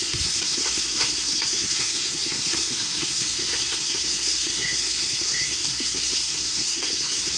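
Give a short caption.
Ground sausage frying in a pan, a steady sizzle.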